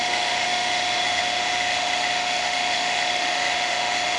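Conn Stroboconn strobe tuner's electric motor and strobe-disc drive running steadily with an even whine. It is in motor warm-up, before its tuning-fork oscillator has started.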